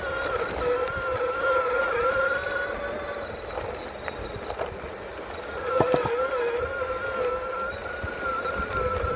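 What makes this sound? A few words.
electric motor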